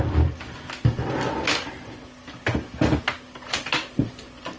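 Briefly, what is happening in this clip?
Plastic snap clips of a laptop screen bezel clicking and popping free as the bezel is pried off the lid by hand.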